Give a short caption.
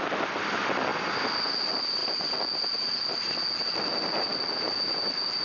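Wind on the microphone and rolling noise from a regional electric train, heard from an open window.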